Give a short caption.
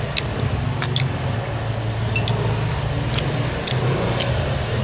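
A stainless spoon and fork clink against a ceramic bowl.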